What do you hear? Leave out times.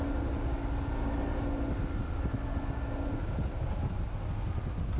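BMW R1150GS flat-twin boxer engine running at road speed under heavy wind buffeting on the microphone.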